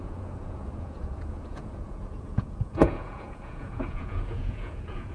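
Low, steady road and engine rumble of a car, broken about three seconds in by a sharp bang of a vehicle collision. Two smaller knocks come just before it, and scattered clattering follows for a couple of seconds.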